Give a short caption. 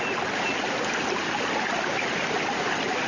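River water flowing steadily, a continuous rushing stream, with a few faint clicks scattered through it.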